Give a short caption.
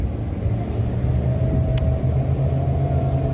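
Parasail boat's outboard engine running steadily at speed.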